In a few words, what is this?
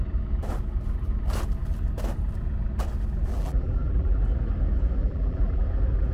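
footsteps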